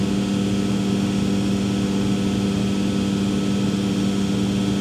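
Steady low hum, one constant tone with overtones, unchanging throughout.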